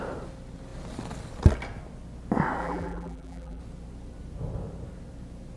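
An archer draws a compound bow and holds at full draw: one sharp click about one and a half seconds in, then a breath a moment later.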